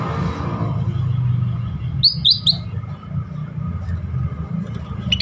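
Scaly-breasted bulbul calling: a quick run of three sharp, high notes, each sliding down, then a tighter burst of notes near the end, over a steady low background rumble.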